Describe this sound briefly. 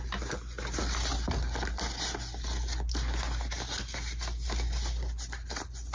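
Paper banknotes rustling and crinkling as they are handled, folded and slid into a clear plastic binder pocket. Soft, irregular small ticks and rustles throughout.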